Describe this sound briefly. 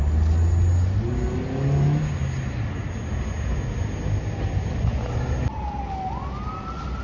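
An emergency-vehicle siren wailing up and down in the distance, over steady traffic and engine rumble.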